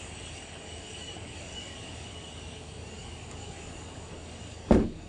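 Steady low background drone, with one sharp thump about five seconds in.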